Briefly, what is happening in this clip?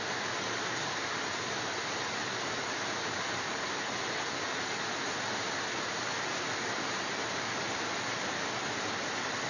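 Heavy monsoon rain pouring steadily on trees and garden: a dense, even hiss with no let-up.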